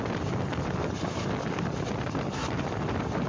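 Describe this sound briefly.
Passenger train running at speed, heard from an open coach window: a steady rush of wind on the microphone over the rumble of the wheels on the track, with occasional faint clicks.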